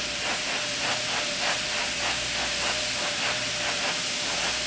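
Steady hiss with a faint steady hum tone and a faint rapid pulsing about three or four times a second: the background noise of the launch-control audio feed between countdown callouts.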